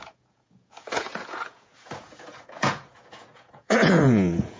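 Cardboard and plastic blister-card packaging being handled in a shipping case: a rustle, a sharp click, then a loud crackling scrape with a falling squeal as a carded car is dragged out about four seconds in.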